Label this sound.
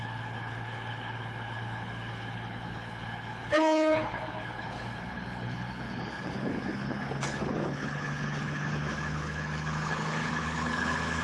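diesel train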